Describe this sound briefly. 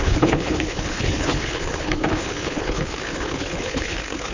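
Cross-country mountain bike riding down a rough dirt forest trail: a continuous clatter of small knocks and rattles from the bike over tyre noise on the ground.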